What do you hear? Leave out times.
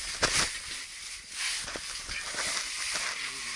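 Rustling and scraping of clothing and gear against rock as someone crawls through a tight cave passage, a steady hiss broken by a few sharp knocks.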